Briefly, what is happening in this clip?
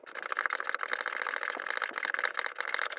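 A 19 mm socket ratchet clicking rapidly as the nut on the old rear shock absorber's mount of a Lada 2107 is run off.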